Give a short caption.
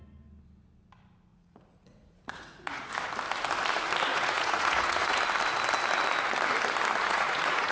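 The ensemble's last note dies away.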